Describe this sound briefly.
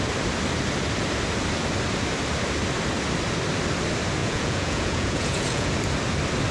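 Steady rushing noise of flowing water, without change.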